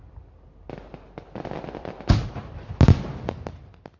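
Fireworks going off: a run of irregular sharp bangs and crackles, the loudest bang a little after two seconds and two more in quick succession about three seconds in.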